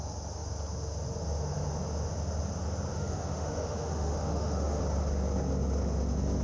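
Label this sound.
engine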